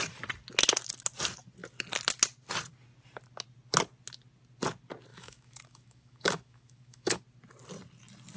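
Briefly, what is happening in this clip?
Glossy slime being folded and squeezed by hand.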